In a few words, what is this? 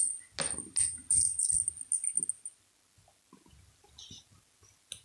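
toy bell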